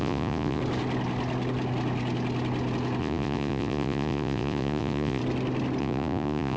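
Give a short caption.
Crawler bulldozer engine running steadily, heard up close from the machine.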